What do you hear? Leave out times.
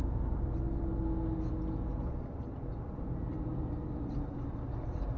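Steady low drone of a Volvo FMX truck heard from inside the cab while driving.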